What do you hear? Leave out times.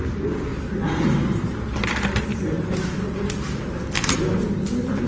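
Small plastic draw balls clicking and snapping as they are twisted open, with paper slips rustling, in a series of short irregular clicks over a steady low hum.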